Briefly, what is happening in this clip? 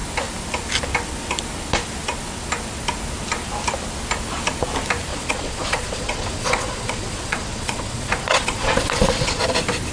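Trumpeter clock's movement ticking steadily and softly.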